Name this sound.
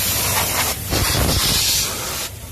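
pressure washer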